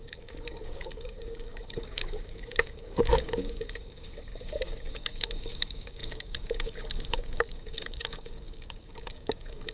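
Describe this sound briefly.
Underwater sound recorded through an action camera's waterproof housing: muffled water movement and hiss, dotted with many sharp clicks and crackles, over a faint steady hum.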